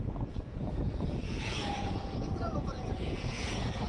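Road traffic and wind heard from a moving vehicle: a steady low rumble of engine and wind on the microphone. A hissing rush swells up partway through, with a brief faint steady whine in the middle.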